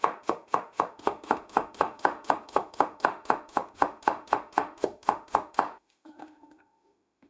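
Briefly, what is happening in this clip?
Kitchen knife slicing red radishes on a wooden cutting board.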